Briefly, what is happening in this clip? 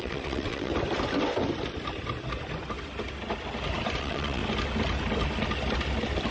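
Small fishing boat's engine running steadily.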